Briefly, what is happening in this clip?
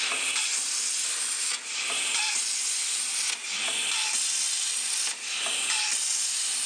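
CNC plasma torch cutting stainless steel sheet: a loud, steady hiss.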